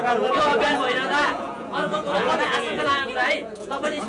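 Several people talking loudly over one another, a jumble of overlapping voices in a crowded room.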